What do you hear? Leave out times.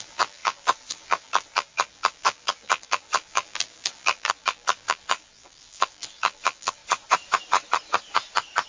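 Heavy cleaver mincing pork and snail meat on a round wooden chopping block.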